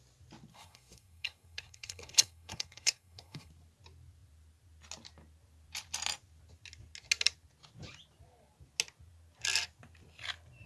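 Small plastic LEGO plates and bricks clicking and clattering as they are handled and pressed together, in irregular clicks with a dense run about one and a half seconds in.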